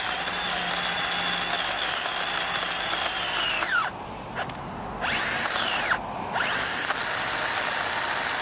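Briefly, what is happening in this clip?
Stihl GTA 26 battery pruning saw cutting through a small tree trunk: a high motor-and-chain whine that sags in pitch as the chain bites and recovers. It cuts out abruptly and starts again several times.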